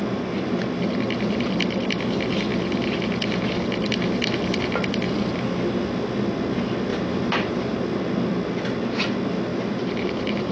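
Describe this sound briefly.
Steady low rushing noise as a hot waxing iron is worked over the base of a cross-country ski.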